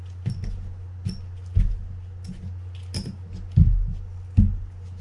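Metal drag washers and small reel parts clinking and tapping as they are handled and set down on the work mat: several light clicks, some with a short metallic ring, and a few duller knocks.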